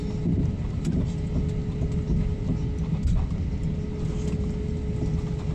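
Airliner cabin noise on final approach: a steady rumble of engines and airflow with a constant hum, and a single sharp thump about three seconds in.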